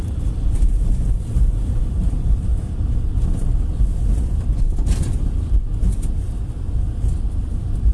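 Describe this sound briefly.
GAZelle Next minibus (GAZ-A65R52) driving, heard from inside the passenger cabin: a steady low rumble of engine and road noise.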